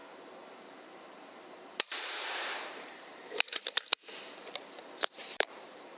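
FX Impact .25 PCP air rifle firing once, a sharp crack about one and a half seconds in followed by a second and a half of hissing noise. A string of sharp clicks and knocks follows.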